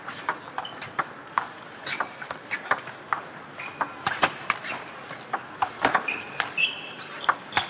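Table tennis rally: the celluloid ball clicking off the bats and the table in a quick, uneven series, with a few short squeaks of the players' shoes on the court floor.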